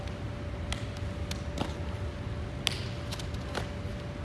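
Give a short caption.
Scattered sharp taps and clicks from a baseball fielding drill: balls rolled along artificial turf and caught in a leather glove, irregularly spaced.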